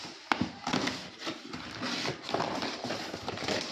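Corrugated cardboard parcel being ripped open by hand: continuous tearing and crackling of cardboard and packing, with a few sharp snaps.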